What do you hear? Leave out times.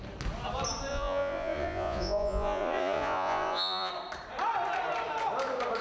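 A basketball bouncing and being dribbled on a hardwood court during play, with players' voices calling out over it.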